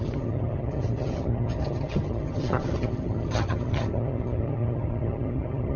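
Sheets of drawing paper being handled and swapped, with soft paper rustles and one dull thump about one and a half seconds in, over a steady low hum.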